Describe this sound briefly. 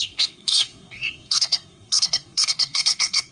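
Caged long-tailed shrike (cendet) singing a fast, nearly unbroken run of short chirping and squeaky notes, packed with mimicked snatches of other birds' songs (isian).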